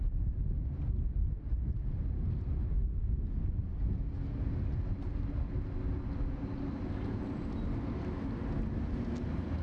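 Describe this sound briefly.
City buses on a street.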